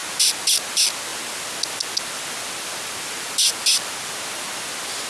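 Two dogs play-fighting on sand: three quick scuffing bursts, then three sharp little clicks, then two more scuffs.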